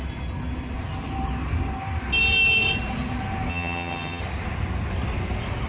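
Steady low rumble of road traffic and engines, with a vehicle horn honking once for under a second about two and a half seconds in. The horn is the loudest sound.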